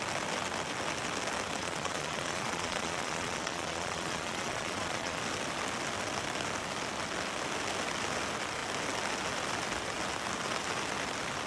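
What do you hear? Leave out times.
Steady, even hiss of water in a flooded street, unbroken throughout.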